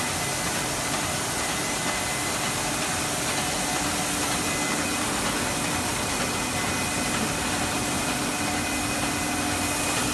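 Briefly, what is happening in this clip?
Steady din of stainless-steel factory processing machinery and conveyors running: a dense, unbroken noise with a faint steady hum in it.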